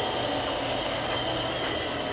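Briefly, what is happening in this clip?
Bridgeport milling machine's one-horsepower three-phase motor running steadily from a newly wired variable-frequency drive: a constant whir with a steady high whine, and a couple of small clicks.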